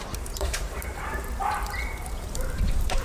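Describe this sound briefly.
A heavy blade chopping through raw meat and bone on a wooden tree stump: three sharp strikes.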